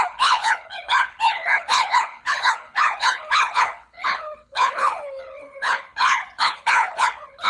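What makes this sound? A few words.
dog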